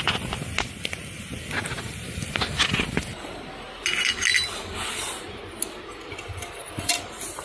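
Wood campfire crackling with sharp pops and snaps, then, about three and a half seconds in, a clatter of a metal camp pot and lid being handled, and one more metal clink near the end.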